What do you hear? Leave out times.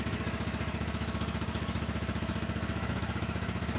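Small engine of an outrigger fishing boat running steadily at low speed while a net is paid out, its pitch drifting slightly.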